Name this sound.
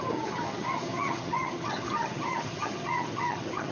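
puppy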